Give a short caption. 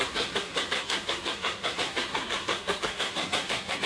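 LNER A4 Pacific steam locomotive No. 4464 Bittern, a three-cylinder engine, pulling away with its train.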